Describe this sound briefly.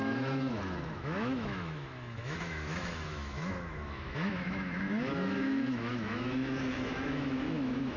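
Ski-Doo Summit Turbo R snowmobile's turbocharged 850 two-stroke twin revving hard as it is ridden.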